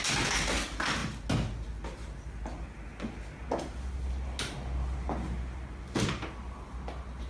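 Bugaboo Cameleon3 stroller chassis being folded and set down: a series of clicks, knocks and clatters from its frame joints and wheels. The loudest come at the start and about six seconds in.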